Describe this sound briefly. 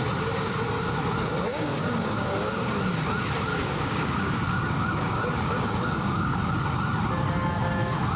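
Many sport motorcycle engines running and revving together, their pitch rising and falling over and over.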